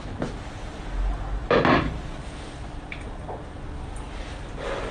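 Clay casserole pot's ceramic lid clattering: a loud double knock just under two seconds in as it is handled and set down. A few light clinks of a ladle in the pot follow.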